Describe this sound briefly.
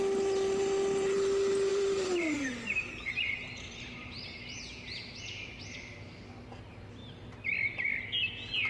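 Electric hand mixer beating egg whites, its motor running steadily.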